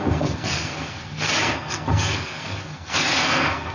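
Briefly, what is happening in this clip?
Foam-soaked sponges squeezed by hand in a tub of thick soapy lather.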